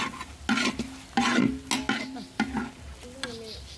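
A spatula scraping and knocking against a pan during stir-frying, in repeated strokes about twice a second, with food sizzling underneath. The strokes thin out over the last second or so.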